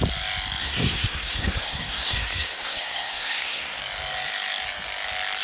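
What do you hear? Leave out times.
A sheep-shearing machine's handpiece running steadily, its cutter buzzing as it clips through a sheep's wool.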